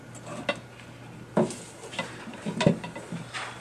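Light wooden clicks and knocks, four or five spread over a few seconds with the loudest about three seconds in, as a wooden tapestry needle is passed through the warp of a wooden frame loom. A faint steady low hum runs underneath.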